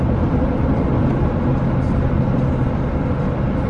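Steady road and engine noise inside the cabin of a moving car: an even low rumble with a faint hum.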